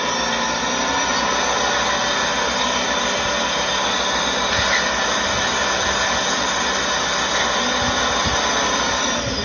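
Heavy machinery running steadily, the engine noise and hiss of a log loader unloading logs from a log truck, heard through a television's speaker. The sound changes abruptly just before the end.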